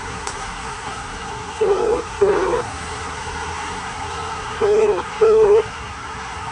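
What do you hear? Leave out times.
Telephone ringback tone of an unanswered call.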